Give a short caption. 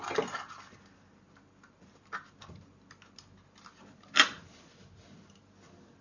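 Handling of a die-cast toy car in its cardboard box.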